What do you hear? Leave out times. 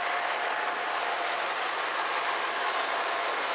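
Freight train passing close by: steel wheels rolling on the rails as the last covered hopper cars and the trailing Kansas City Southern diesel locomotives go by. A steady, loud rolling noise with a faint thin whine over it.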